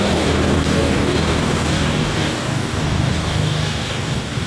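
Steady low rumble with a light hiss of outdoor background noise, and a single sharp click about a second in.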